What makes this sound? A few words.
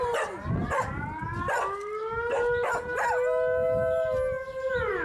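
dog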